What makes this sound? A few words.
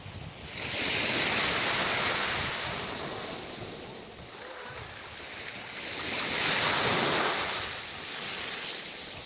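ocean waves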